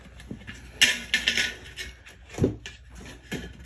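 Screen spline roller being run along galvanized sheet metal against a metal straightedge, scoring the lines of a cross break into a duct panel: a series of short metallic scrapes and clicks, the first and loudest about a second in.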